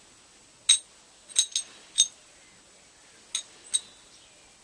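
Stainless steel hygienic pipe fitting and its nut clinking together as they are handled and fitted: about six short, ringing metallic clinks spread over a few seconds.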